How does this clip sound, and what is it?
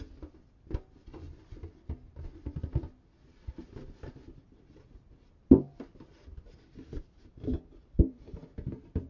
Weird sounds of a big metal tin being handled and pressed. Recorded indoors on a Zoom H1n.